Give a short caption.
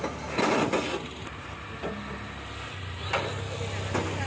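Glass liquor bottles clinking and knocking as they are handled, amid voices.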